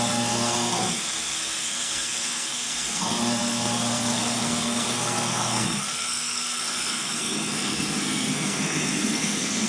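Steady hiss of cooling air from the MultiCam 3000 CNC router's compressed-air-cooled Colombo spindle, with a low hum from the gantry drives during fast moves. The hum stops and starts again twice, turns rougher and noisier for a few seconds after the middle, and returns near the end.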